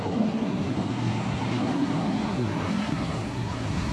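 Toyota Land Cruiser engine running hard under load, its pitch rising and falling as the throttle changes.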